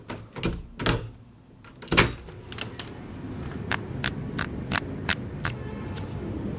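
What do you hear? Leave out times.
Clicks and knocks of a tall window being handled and opened onto a balcony.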